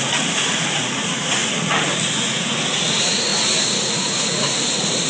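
Fried rice sizzling on a hibachi griddle, a steady hiss, with a few sharp clicks of a metal spatula against the steel plate near the start and about two seconds in.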